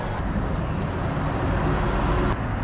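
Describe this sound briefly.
Buses driving past one after another: engine hum and tyre noise that builds up.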